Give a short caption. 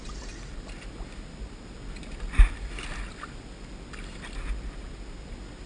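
A hooked steelhead thrashing at the surface of shallow creek water as it is landed by hand, with splashing and water slosh. There are scattered short knocks and sloshes early on.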